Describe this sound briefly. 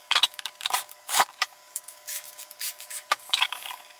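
Pine blocks and a plywood board being handled, slid and scraped against each other and the tabletop, in short irregular bursts of scraping with small knocks and clicks.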